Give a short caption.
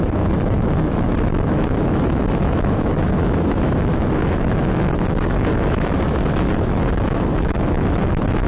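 Steady wind rumble on the microphone of a camera mounted on a moving road bike, from riding along at speed in a group.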